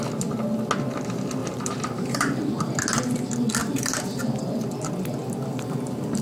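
Puppy eating dry kibble from a stainless steel bowl: irregular crunches and clicks, loudest in a cluster about halfway through.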